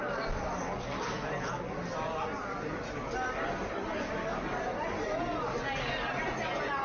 bologna, via mascarella 24, modo